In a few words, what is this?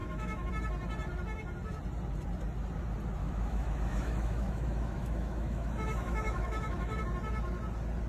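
car horn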